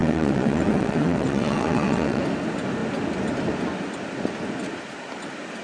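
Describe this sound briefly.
Strong storm wind buffeting the microphone.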